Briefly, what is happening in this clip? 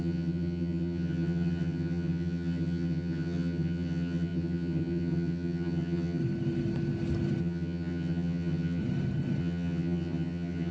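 Lion Air jet airliner's engines running at idle as it taxis after landing, heard inside the passenger cabin: a loud, steady drone with a constant hum.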